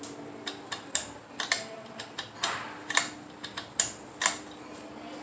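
Ceiling fan pull-chain switch and chain clicking sharply about a dozen times over four seconds as the chain is pulled, with a faint steady motor hum coming in about halfway as the fan starts turning.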